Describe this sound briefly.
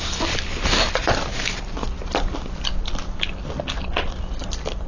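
Close-up eating sounds: crunching into hard taco shells and chewing.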